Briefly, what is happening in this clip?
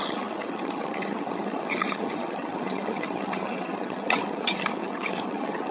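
Plastic parts of Tobot transforming toy robots clicking and knocking as they are handled and snapped together.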